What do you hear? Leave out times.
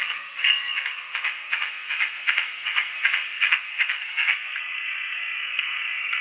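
Steam-locomotive sounds from an N-scale locomotive's DCC sound decoder, played through its tiny onboard speaker. Rhythmic exhaust chuffs quicken over a thin steady tone.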